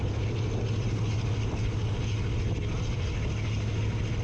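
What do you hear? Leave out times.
Tezgam Express train running at high speed: a loud, steady low drone with a rushing noise over it, unchanging throughout.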